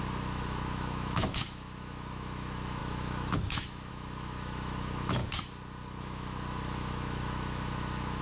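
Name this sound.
nail gun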